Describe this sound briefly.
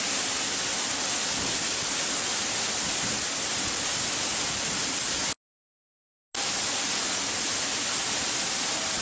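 Loud, steady rush of a large waterfall, Teerathgarh Falls on the Kanger River, pouring into its plunge pool at close range.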